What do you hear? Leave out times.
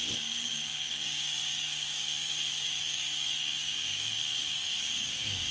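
Portable battery-powered pressure washer running at about 400 PSI, its pump giving a steady high whine over the hiss of the water jet spraying onto concrete.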